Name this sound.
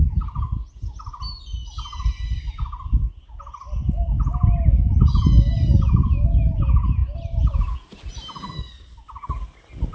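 bird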